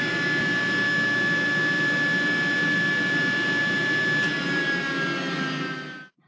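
Table saw with a dado blade spinning at speed, a steady high whine over a rumble. Near the end the whine starts to drop in pitch as the saw winds down, then the sound cuts off abruptly.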